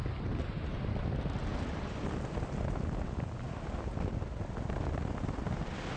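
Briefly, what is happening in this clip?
Steady road and wind noise inside a moving truck's cabin, heaviest in the low rumble.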